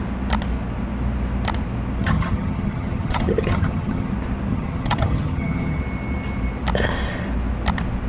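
Computer mouse clicking: single sharp clicks every second or two, over a faint steady low hum.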